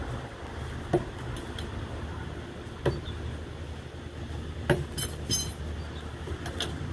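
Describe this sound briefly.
Steel throwing knives striking a wooden target board.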